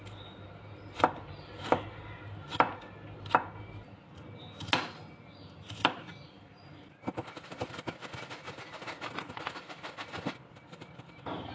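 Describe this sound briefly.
Kitchen knife chopping carrots and garlic on a plastic cutting board: single sharp chops at irregular intervals.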